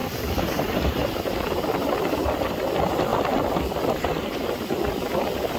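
Wind buffeting the microphone in uneven low gusts over the steady wash of surf breaking on a sandy shore.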